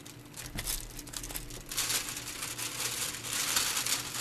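Plastic delivery bag and takeout packaging crinkling close to the microphone as the food is unpacked, with crackles coming in uneven bursts, loudest about a second in.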